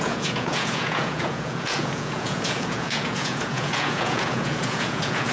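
Lecture-room sounds while a class works on its own: a steady low hum with scattered small knocks and rustles. A sharp knock comes right at the start, and the loudest one comes about one and a half seconds in.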